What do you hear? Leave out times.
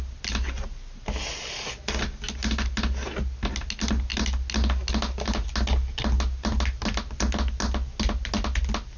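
Long fingernails tapping rapidly on a toy's packaging box.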